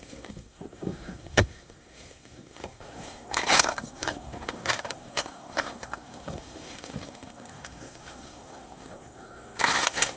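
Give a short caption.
Hand-digging a trench in soil: a few sharp single strikes of a mattock biting into the ground.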